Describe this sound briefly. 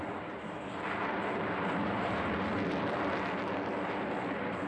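Lockheed Martin F-22 Raptor's twin Pratt & Whitney F119 turbofans as it flies a display overhead: continuous loud jet noise.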